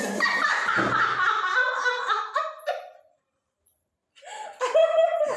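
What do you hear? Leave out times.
Young women laughing hard and loudly in two bursts.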